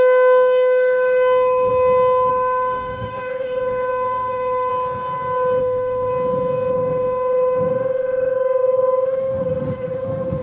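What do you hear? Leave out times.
ASC T-128 outdoor warning sirens sounding in a routine test.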